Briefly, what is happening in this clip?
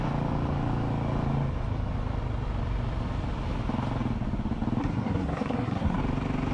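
A KTM motorcycle engine running steadily under way.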